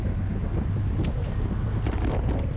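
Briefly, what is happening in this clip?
Wind rumbling on a GoPro's microphone while cycling, over road traffic noise, with scattered short knocks and rattles.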